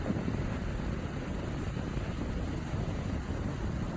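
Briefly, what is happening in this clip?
Steady wind noise on the microphone over the wash of ocean surf.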